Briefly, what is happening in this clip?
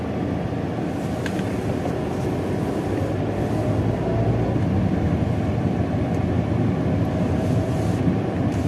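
A car driving slowly, with a steady low engine and road noise heard from inside the cabin.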